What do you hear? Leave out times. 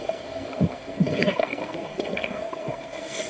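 Scuba diver breathing through a regulator underwater.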